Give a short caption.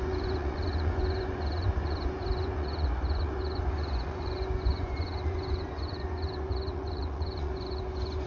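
EF81 electric locomotive running light and pulling away, a low rumble that slowly fades as it recedes.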